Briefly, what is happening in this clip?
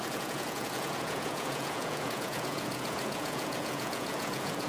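Jintel multi-head computerised embroidery machine running, its needles stitching a pattern with a steady, rapid mechanical clatter and a faint hum.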